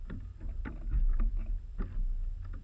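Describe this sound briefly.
Water splashing and slapping against the hulls of a Mini40 radio-controlled model trimaran under sail, heard close up from the onboard camera: dense irregular splashes over a steady low rumble.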